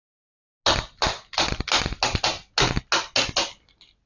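Posca paint pen tapped sharply against a ruler about ten times in quick succession, flicking splatters of paint onto the edges of a card.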